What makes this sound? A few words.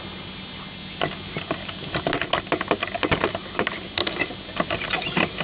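camera handling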